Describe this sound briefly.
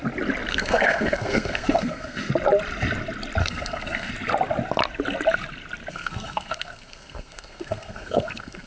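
Water gurgling and swishing around a camera held underwater.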